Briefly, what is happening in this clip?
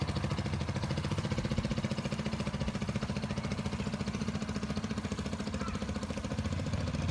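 Small motorcycle engine running steadily at low speed.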